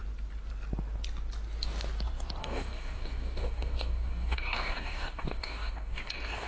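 Close-up eating sounds: a small metal spoon scraping and scooping soft cream cake across a plate, with wet mouth and chewing sounds in between. The clicks and scrapes are irregular and come thickest about four and a half to six and a half seconds in.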